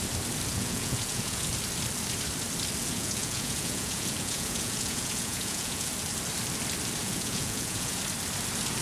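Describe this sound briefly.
Heavy monsoon rain pouring steadily, with a few short, low rumbles of thunder; the loudest comes late on.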